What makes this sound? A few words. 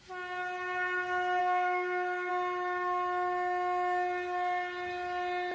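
conch shell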